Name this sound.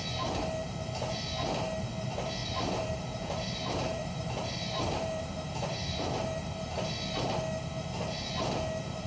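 hydraulic press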